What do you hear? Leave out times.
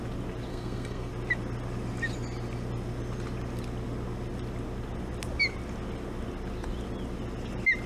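Short, separate osprey chirps, about seven in all.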